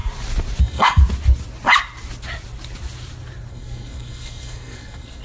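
Small dog barking three sharp times, about a second apart.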